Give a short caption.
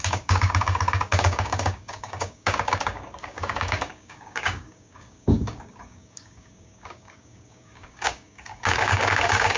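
Typing on an Apple Extended Keyboard II with salmon Alps SKCM switches and Apple Alps keycaps: a fast, dense run of keystrokes.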